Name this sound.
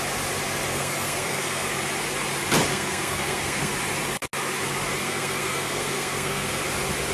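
machinery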